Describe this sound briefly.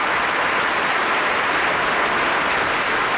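Large concert-hall audience applauding.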